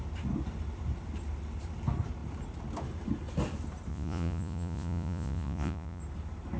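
Steady low rumble of a running engine, with scattered knocks and clunks from heavy monster-truck tyres being handled.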